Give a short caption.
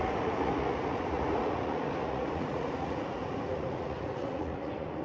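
Prague metro 81-71M train pulling out of the station.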